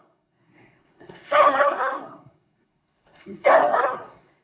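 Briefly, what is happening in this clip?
A 16-week-old cocker spaniel puppy barking.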